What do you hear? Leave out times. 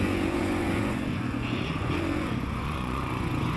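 Motocross dirt bike engine running hard as it is ridden, its pitch rising and falling as the throttle opens and closes, with knocks and clatter from the bike over rough ground.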